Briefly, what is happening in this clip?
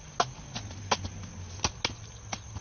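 Large 1095 carbon-steel camp chopper knife chopping into a branch on a stump.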